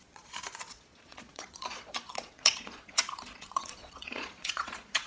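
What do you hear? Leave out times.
A person biting and chewing braised beef tendon close to the microphone.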